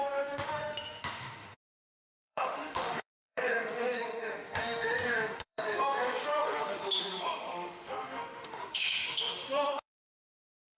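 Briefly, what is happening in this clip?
Basketballs bouncing on a gym court under men's voices. The sound drops abruptly to dead silence several times, where words are muted out.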